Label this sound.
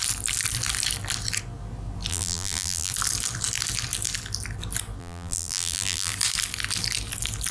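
slime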